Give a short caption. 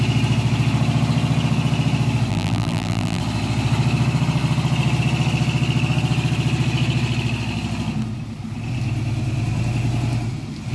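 Pickup truck engine idling.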